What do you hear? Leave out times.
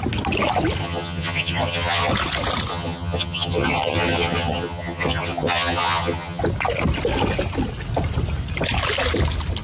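Kayak paddle strokes dipping and pulling through lake water, with drips and small splashes against the hull, swelling and easing with each stroke.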